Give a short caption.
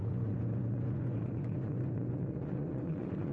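Honda CBR500R's parallel-twin engine running at steady cruising revs.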